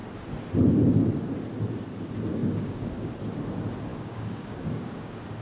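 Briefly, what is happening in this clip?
Thunder.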